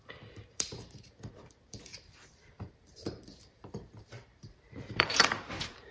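Hand tools and leather being handled on a workbench: scattered light clicks and scrapes, with a louder burst of rustling and knocking about five seconds in.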